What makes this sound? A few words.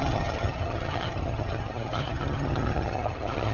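ATV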